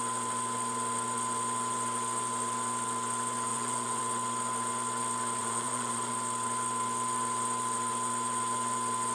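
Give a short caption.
Metal lathe running steadily, its motor and gear train giving a constant whine, during single-point threading of a rifle barrel's muzzle.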